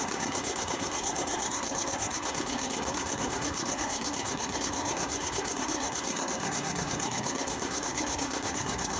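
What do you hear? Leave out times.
End mill taking a roughing cut in Ampco 18 aluminium bronze on a milling machine: a steady cutting buzz with a rapid, even pulsing from the cutter's teeth biting the metal.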